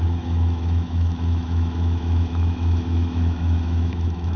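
Cessna 150's propeller engine droning steadily in cruise flight, heard from inside the cockpit. The low drone swells and fades about three times a second.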